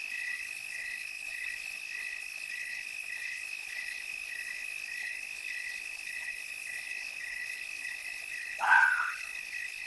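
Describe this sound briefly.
Night-time chorus of insects and frogs.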